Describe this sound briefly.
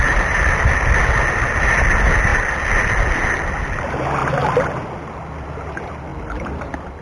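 Wind buffeting the microphone over small waves lapping in shallow water along a rocky shore.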